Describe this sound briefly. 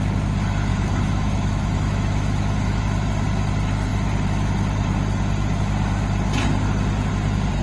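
Kubota BX25D compact tractor's three-cylinder diesel engine running steadily while the front loader is worked.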